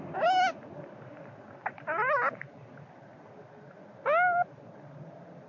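Baby macaque crying in three short, high-pitched calls. Each cry rises and then holds, and the middle one is longer and wavers. This is the fussing cry of a sleepy infant at its mother's breast.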